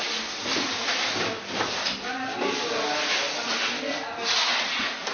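Wooden bunk-bed frame being swung round on its hinged pivot, its feet rubbing and scraping across the floor with a hissing drag and a few light knocks of timber.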